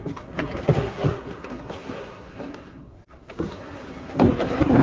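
Hobie Pro Angler 14 kayak rolled on its wooden cart across concrete: caster wheels rumbling with uneven knocks and rattles, and a louder clatter near the end.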